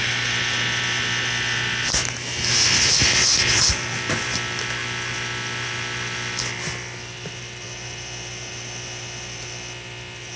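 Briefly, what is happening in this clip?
A steady low electrical hum.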